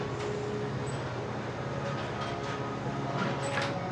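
Dark, rumbling drone of a horror film score, with held tones that shift in pitch over the low rumble.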